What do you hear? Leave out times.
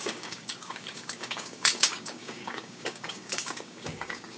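Eating sounds: scattered wet clicks and crackles of cooked shrimp being peeled by hand, with chewing.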